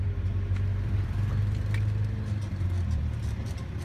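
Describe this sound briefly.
Engine of an open-back truck running at road speed, heard from the rear bed with wind and road rush.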